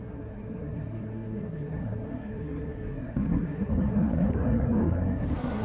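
A low rumbling drone with steady deep tones, turning into a louder, rougher rumble about three and a half seconds in.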